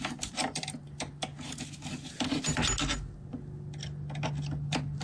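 Gloved hands handling clear plastic brake-bleeding tubes and fittings at a master cylinder: a string of small clicks, taps and rustles, with one louder knock about halfway through. A steady low hum runs underneath.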